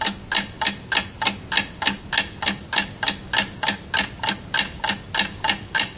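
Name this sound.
clock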